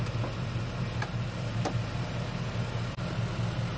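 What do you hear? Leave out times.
Car engine running through a jump start: a steady idle.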